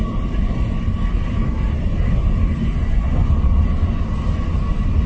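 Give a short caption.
Truck engine and road noise heard inside the cab while cruising on a highway: a steady low rumble with a thin, steady whine above it.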